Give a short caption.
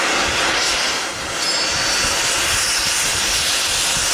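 Oxy-fuel cutting torch flame hissing steadily as it cuts through a steel bolt holding a stalk chopper blade.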